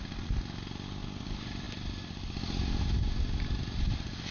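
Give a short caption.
Distant paramotor engine running steadily.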